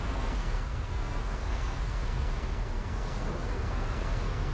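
Loud, steady roar of the jump plane's engine and the wind rushing in through the open cabin door.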